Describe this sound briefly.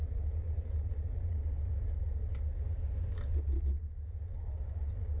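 Steady low rumble of riding a bicycle through city streets, with scattered small clicks and rattles.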